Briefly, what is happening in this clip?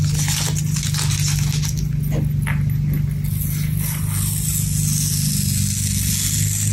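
Blue painter's tape being slowly peeled off tracing paper: a faint, continuous crackling rip broken by small snaps.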